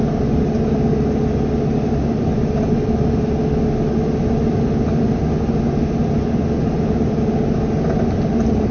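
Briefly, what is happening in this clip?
Steady road and engine noise of a car cruising at an even speed, heard inside the cabin: a constant hum, with a couple of faint brief knocks from the road.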